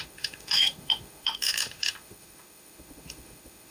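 Light metallic clicks and clinks from a hand tool turning the pistol grip screw into a rifle's lower receiver. The clicks come quickly and irregularly for about two seconds, then thin out to a few faint ticks.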